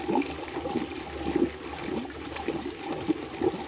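Fermenting tea spiraling in a vortex inside the KNFVortex brewer's bucket, churning steadily with irregular gurgles and splashes as water and air come out of the outlet pipe.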